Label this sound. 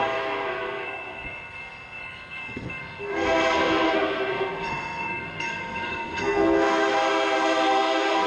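freight train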